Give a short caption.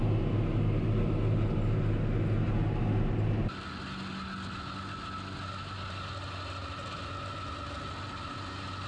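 Diesel engine of a John Deere tractor running steadily under load as it pulls a New Holland mower-conditioner mowing alfalfa.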